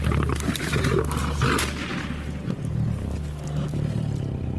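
A lion growling as it charges through dry grass and brush, with crashing rustles and sharp knocks, the loudest about one and a half seconds in.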